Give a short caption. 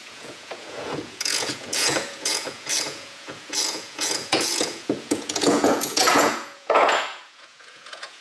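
Ratcheting box-end wrench clicking in repeated bursts of strokes as it loosens the 15 mm nut on top of a factory strut's shaft.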